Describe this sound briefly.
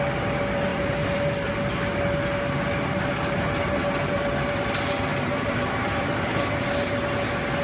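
Wood sawdust pellet production line machinery running: a loud, steady mechanical din with a constant whine, over the rattle of pellets moving on the conveyors.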